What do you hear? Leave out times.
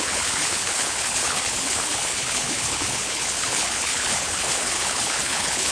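Steady rush of running water, like a small stream or cascade splashing, holding even throughout.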